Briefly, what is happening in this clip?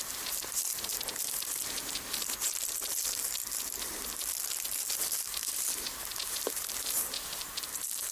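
Snow crunching and crackling in irregular clusters.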